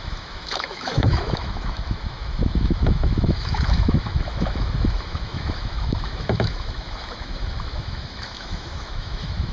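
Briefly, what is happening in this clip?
Kayak paddling on a riffling river current: irregular splashes of water.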